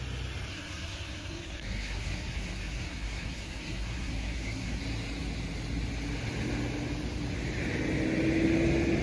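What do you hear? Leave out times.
Road traffic: a steady low rumble of cars.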